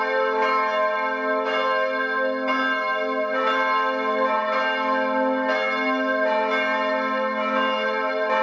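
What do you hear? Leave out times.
Church bells ringing in a steady, even peal, each stroke ringing on over the next.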